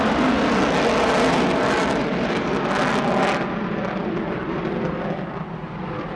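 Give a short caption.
Navy fighter jet's engines, loud and harsh as it makes a low pass.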